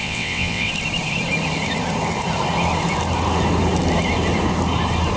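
A low engine hum, likely a passing vehicle or motor, swells over a few seconds and eases off, over a steady background hiss.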